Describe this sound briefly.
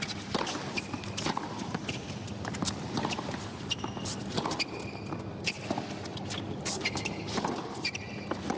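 A long tennis rally on a hard court: repeated sharp racket strikes on the ball going back and forth, with shoes squeaking on the court surface between shots.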